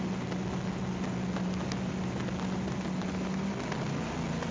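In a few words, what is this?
powerboat engine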